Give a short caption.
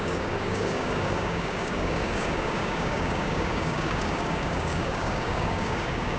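Steady vehicle rumble of urban traffic, even in level throughout, with a faint thin steady whine running over it.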